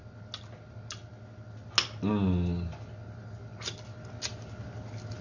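Close-miked mouth noises of a person eating meat with his hands: scattered sharp lip smacks and wet clicks, the loudest about one and a half seconds in, followed by a short falling 'mm' hum of the voice.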